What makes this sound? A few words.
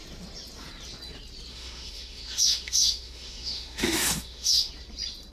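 bird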